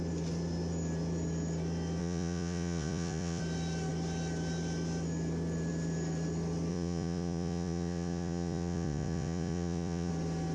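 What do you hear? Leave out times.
Yanmar compact tractor's diesel engine running at a steady speed while the tractor is driven across a lawn, heard loud from the driver's seat.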